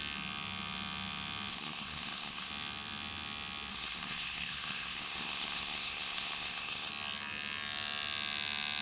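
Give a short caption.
Custom coil tattoo machine buzzing steadily as its needle works ink into skin.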